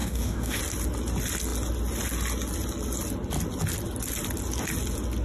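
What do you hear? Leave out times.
A gloved hand tossing sliced cucumbers, carrots and onions in a wet chili-paste marinade in a bowl: irregular soft squishing and rustling of the coated vegetables.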